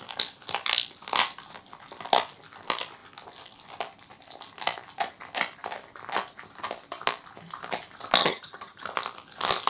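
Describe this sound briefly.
A Welsh corgi chewing a raw poultry wing: irregular crunches and clicks of teeth working through the raw meat, skin and bone.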